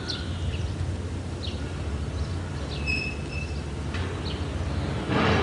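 Outdoor ambience: small birds chirping now and then, with one short whistled note about three seconds in, over a low steady rumble. A brief rush of noise comes near the end and is the loudest sound.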